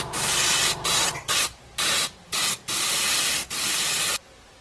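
Airbrush spraying paint in about seven short bursts of hiss, each cut off sharply, stopping a little over four seconds in.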